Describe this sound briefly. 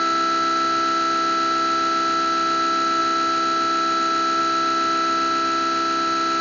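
RTI DiscChek Eco-Junior optical disc repair machine running a repair cycle: a steady motor whine at an even pitch.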